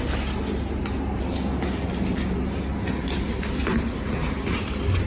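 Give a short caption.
Light rustling and handling of a fabric baby play mat and its plastic frame pieces, with a few small clicks and taps as the parts are fitted together.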